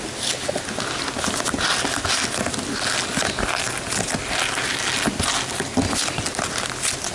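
Soft pink slime being folded and squeezed in the hands around tiny foam beads, giving quiet, irregular crackling and small clicks.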